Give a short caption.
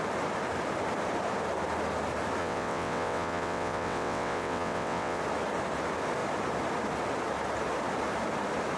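Small creek running over rocks, a steady, even wash of flowing water with no change throughout.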